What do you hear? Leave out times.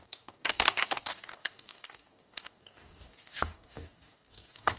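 Kitchen handling sounds.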